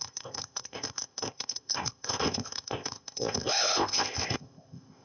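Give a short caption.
Rapid, crackly ticking on a faulty microphone feed, almost cricket-like, in two stretches.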